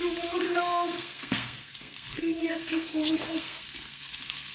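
Shrimp and garlic sizzling in butter in a frying pan while a spatula stirs them, with scattered scrapes and taps of the spatula on the pan. A steady pitched tone is held twice over the sizzle: once at the start and again a little past the middle.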